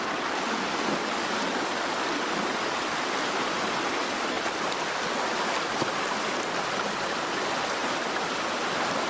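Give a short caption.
Fast, shallow rocky stream running over rapids: a steady, even rush of water.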